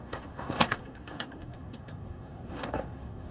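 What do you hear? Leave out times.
Irregular clacks and clicks from a 3/8-inch ratchet with a white pipe cheater bar slipped over its handle, as the transmission drain bolt is worked loose.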